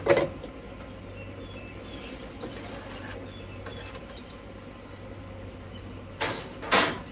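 Metal clanks as a stainless canning pot's lid and the perforated rack over the jars are lifted off and set down. There is a clatter right at the start and two louder clanks near the end, over a steady low hum, with faint bird chirps.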